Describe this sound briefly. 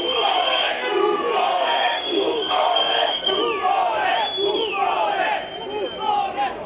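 A crowd of protesters shouting together in a repeated rhythm, with a high steady tone sounding over the voices several times.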